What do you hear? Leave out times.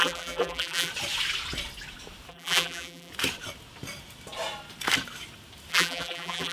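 Water sloshing and splashing.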